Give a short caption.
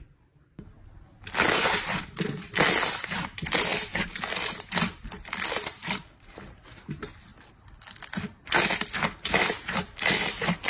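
Hands squeezing and pressing slime, giving quick crackling and popping clicks.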